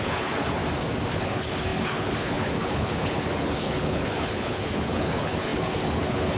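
Automatic open-mouth bagging machine running while it fills a bag with powder: a steady, loud mechanical noise with a constant hum running through it.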